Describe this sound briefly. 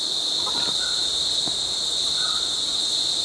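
Steady high-pitched chorus of forest insects, a continuous drone.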